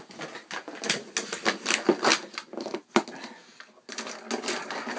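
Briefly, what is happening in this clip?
A dog nosing and pawing at a plastic circular-track cat toy with a cardboard scratch pad: irregular rapid clicking and clattering of the plastic, with scratching on the cardboard.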